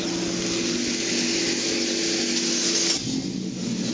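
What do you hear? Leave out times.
A car engine idling steadily under a rushing, wind-like noise on the microphone.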